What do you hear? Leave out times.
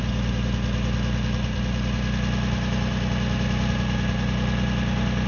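Pattibone "25" Multikrane crane tractor's engine running at a steady idle.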